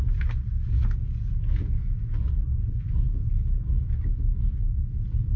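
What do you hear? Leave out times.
Passenger train rolling slowly out of a station.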